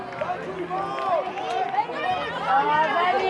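Many high-pitched young voices shouting and calling over one another, a babble of children's chatter that grows louder in the second half.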